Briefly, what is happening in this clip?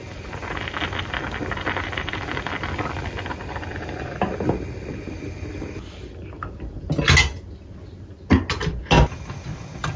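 Flat dumplings sizzling as they pan-fry on low heat in a square nonstick pan.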